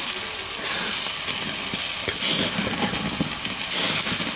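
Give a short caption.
Duck breast sizzling and crackling as it is seared over glowing charcoal on a kettle grill, with a few sharp clicks of metal tongs against the grate.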